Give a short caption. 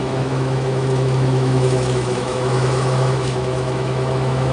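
Electric hover mower running with a steady motor hum as it is worked over the grass.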